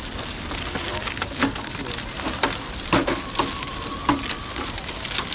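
Small RC rock-crawler truck crunching through dry leaves and over rocks: irregular crackling and rustling with a few sharper ticks. A thin steady whine sounds for about a second and a half in the middle.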